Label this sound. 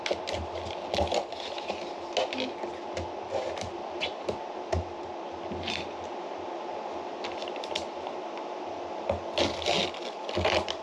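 food packaging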